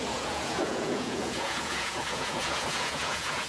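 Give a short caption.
Hot-water pressure washer lance spraying the steel chassis and toolbox of a semi-trailer: a steady hiss of spray striking metal over a low, steady hum.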